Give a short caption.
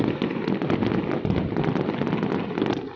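Aerial fireworks display.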